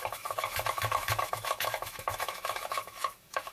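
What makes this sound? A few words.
stirring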